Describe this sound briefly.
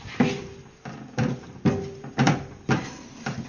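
Wooden spatula scraping and knocking against a nonstick wok while chicken and chopped vegetables are stir-fried.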